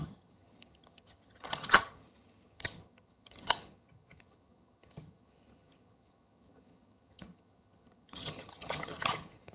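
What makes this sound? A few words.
shrink wrap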